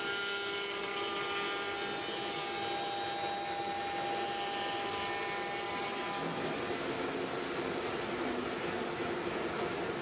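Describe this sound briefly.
5-axis CNC router's spindle running at high speed, a steady high whine, while its cutter trims a molded part.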